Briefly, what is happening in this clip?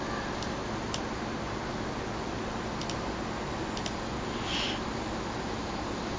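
Sparse clicking at a computer, a few single clicks and some in quick pairs, over a faint steady hiss.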